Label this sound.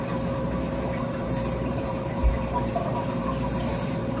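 running water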